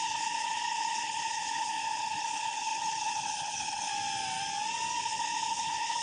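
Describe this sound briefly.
High-pitched whine of the small electric motors on the radio-controlled craft carrying the camera.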